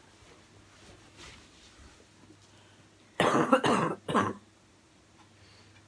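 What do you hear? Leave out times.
A person coughing.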